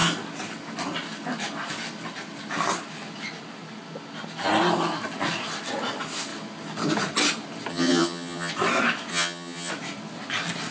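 Small dogs play-fighting on a bed: scuffling and rustling bedding, with short bursts of growling and panting. A single sharp knock about seven seconds in.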